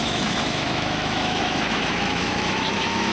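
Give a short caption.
Go-kart engine heard from on board, revving as the kart laps the track: its whine climbs steadily along each straight.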